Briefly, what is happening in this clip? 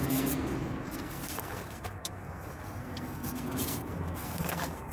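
A steady low rumble like a motor vehicle running, with a few sharp clicks and soft handling noises from blue painter's tape being pulled and pressed onto a chair.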